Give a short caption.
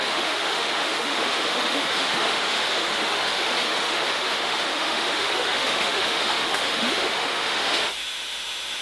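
Steady rush of a fast-flowing river running over rocks.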